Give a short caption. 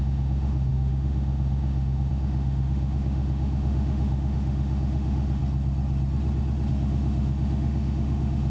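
Freshly built Rover V8 firing up for the first time.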